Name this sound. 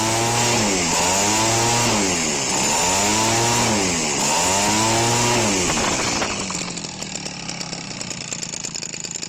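model airplane engine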